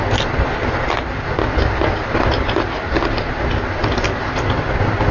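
Close-miked chewing: a string of short wet crunches and mouth clicks, roughly twice a second, the loudest about a second in and near three seconds. A steady rain hiss runs under it.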